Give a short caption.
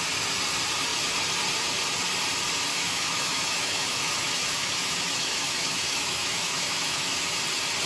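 Band sawmill blade cutting lengthwise through mahogany with the saw running: a steady hiss with a few faint steady tones.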